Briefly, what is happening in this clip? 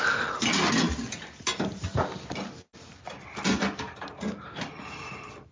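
Clunks and scraping of a flat steel plate being fitted by hand against the side of a mower deck, with a few sharp metal knocks.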